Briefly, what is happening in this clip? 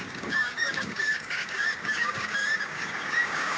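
Night street ambience: traffic and general street noise, with a constant chatter of short, high, squeaky chirps throughout.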